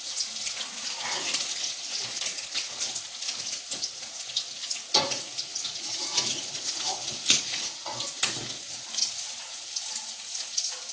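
Noodles and egg frying in a wok: a steady hiss of sizzling with crackles, and a few sharper knocks partway through.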